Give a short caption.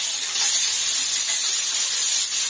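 Chopped greens and spice paste frying in hot oil in an aluminium pot, stirred with a spoon.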